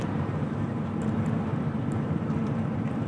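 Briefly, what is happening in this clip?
Steady low drone of a large ship's engines carried across the water as the passenger ship gets under way, with a light rush of wind on the microphone.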